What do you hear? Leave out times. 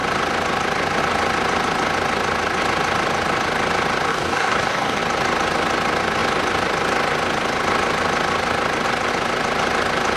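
Mitsubishi Pajero's 3.2-litre four-cylinder diesel idling steadily with its radiator fan running. The refilled power steering pump makes no whine.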